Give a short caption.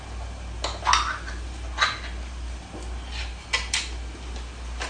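A metal spoon clinking and scraping against a tin can and a glass bowl as condensed cream of chicken soup is spooned out into mayonnaise. Scattered single clinks and taps.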